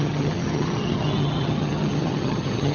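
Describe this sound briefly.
Steady engine rumble of slow, congested city traffic, heard from among motorcycles in the jam.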